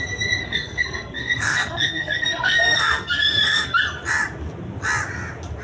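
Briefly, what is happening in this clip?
Birds calling outdoors.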